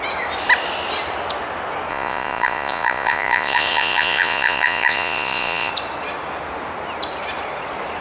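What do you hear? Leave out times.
Pileated woodpecker calling.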